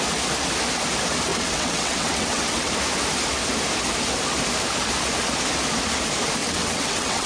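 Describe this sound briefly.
Shallow stream running steadily over rocks, an even rushing of water.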